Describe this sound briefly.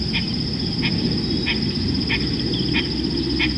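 Outdoor ambience of a steady, high-pitched insect drone, with scattered short bird chirps and clicks.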